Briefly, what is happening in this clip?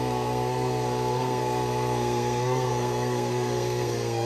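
Takyo TK3P earth auger's 82cc single-cylinder two-stroke engine running steadily while the auger bores into soil.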